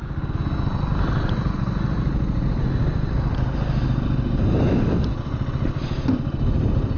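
2022 KTM RC 200's single-cylinder engine starting up and settling into a steady idle.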